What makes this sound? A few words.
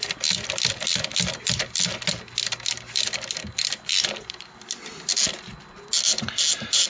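ratchet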